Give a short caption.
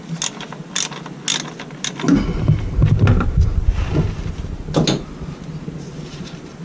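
Ratchet clicks and tool-on-metal knocks as the sump drain plug is worked loose.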